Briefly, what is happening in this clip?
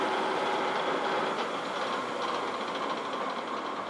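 Engine lathe running with its spindle on freshly installed bearings, the headstock gearing giving a steady whine while the tool takes a light turning cut along a steel bar.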